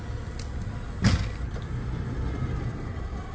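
Off-road vehicle engines running in a low, steady rumble during a snow recovery, with one sharp thump about a second in.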